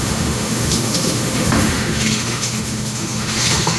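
Shower water running steadily into a fibreglass bathtub, with one sharp click about one and a half seconds in. The flow dies down near the end, leaving a trickle from the tub spout.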